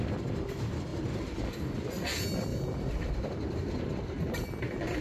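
Covered hopper freight wagons rolling slowly over rusty rails, their steel wheels rumbling and grinding steadily, with a brief, loud metallic burst about two seconds in and a weaker one near the end.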